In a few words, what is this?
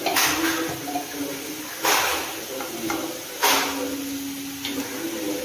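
kitchen utensils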